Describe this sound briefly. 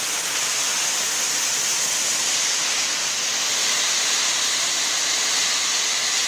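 Very heavy rain pouring down onto a street: a loud, steady hiss of a downpour.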